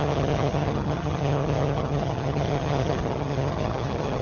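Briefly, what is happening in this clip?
Motorboat engine running steadily at speed, heard from aboard, with wind on the microphone. The engine's pitch shifts a few times.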